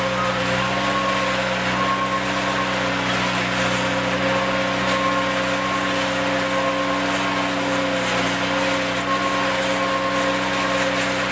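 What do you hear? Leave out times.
Tractor engine and the mounted Pellenc TRV60 pre-pruning machine running steadily while its rotating disc stacks cut through vine canes.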